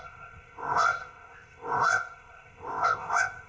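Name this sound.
goose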